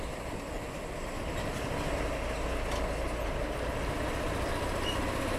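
Royal Enfield Classic 350's single-cylinder engine running while the motorcycle rides in traffic, a steady low rumble mixed with wind and road noise over the microphone.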